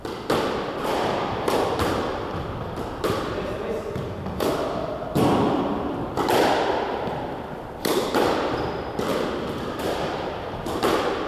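Squash rally: rackets striking the ball and the ball smacking off the court walls, one or two sharp hits a second, each ringing on in the enclosed court.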